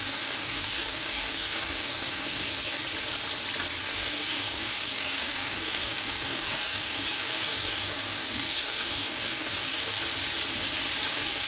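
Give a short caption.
Steady frying sizzle of sliced onion rings sautéing in oil in a stainless steel frying pan, stirred with tongs, with a few light clicks as the tongs touch the pan.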